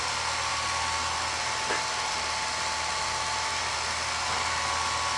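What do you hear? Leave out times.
Home movie projector running: a steady motor hum and whir that stays unchanged.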